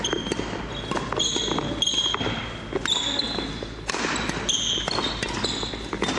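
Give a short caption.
Badminton doubles rally.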